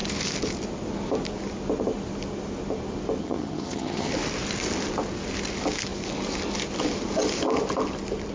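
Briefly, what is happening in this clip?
Scattered light clicks, taps and scrapes of a hand centre punch being set and pressed against an aluminium T-track to mark screw-hole centres, over a faint steady hum.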